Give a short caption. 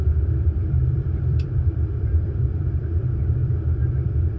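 Steady low rumble of airflow and engine noise in an Airbus A380 flight deck on approach.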